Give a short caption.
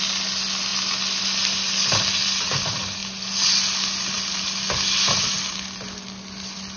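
Mangrove clam meat and galangal shoots sizzling in a pan with a little water just added, stirred with a few knocks and scrapes of the utensil against the pan.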